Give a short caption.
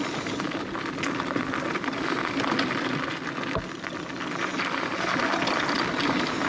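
Wheels rolling over crumbling, gritty asphalt: a continuous crackle of grit under the tyres.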